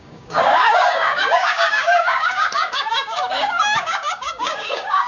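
A group of people bursting into loud, overlapping laughter about half a second in, several voices at once.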